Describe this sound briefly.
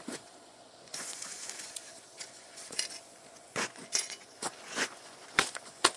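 High-current electrical arcing from a copper rod fed by four 12 V lead-acid batteries in series (48 V), short-circuiting through a laptop.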